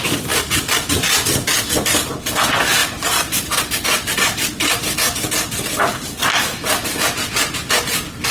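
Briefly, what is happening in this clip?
Scissors cutting through a sheet of construction paper in many short snips at an uneven pace, with the paper rustling as it is turned.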